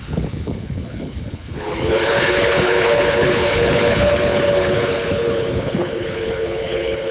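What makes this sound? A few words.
steam whistle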